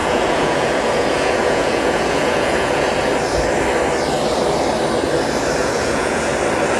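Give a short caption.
Hand-held hose-fed gas torch burning with a steady, even rushing hiss as its flame heats a steel car body panel to melt lead body solder into it.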